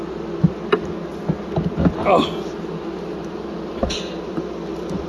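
Steady hum of honeybees buzzing around an open hive, with a few sharp knocks and clicks as the hive's frames are handled.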